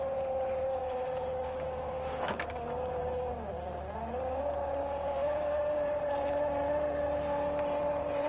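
Element RC Sendero HD crawler's electric motor and gearbox whining steadily under low throttle as it climbs rocks. The pitch dips around three and a half seconds in, then settles again. One sharp knock comes near two and a half seconds in.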